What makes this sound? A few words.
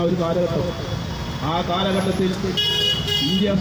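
car horn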